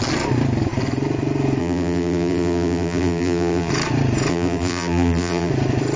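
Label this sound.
motorcycle engine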